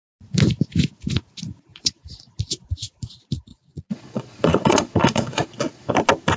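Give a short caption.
Tiny plastic miniature toy pieces handled up close.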